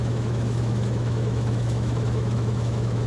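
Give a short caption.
Heavy diesel farm machinery engine running at a steady, unchanging speed, a constant low drone with a strong hum.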